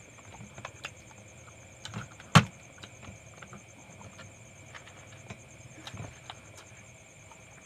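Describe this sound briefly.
Cooked small river crabs (talangka) being cracked apart by hand and eaten: scattered sharp shell cracks and crunches with chewing between them.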